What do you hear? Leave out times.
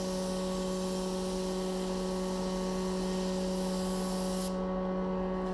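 Gravity-feed paint spray gun hissing as it sprays the car, over the steady hum of the paint booth's ventilation.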